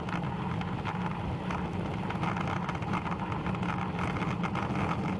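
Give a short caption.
Steady rolling noise of a bicycle riding along a tarmac lane.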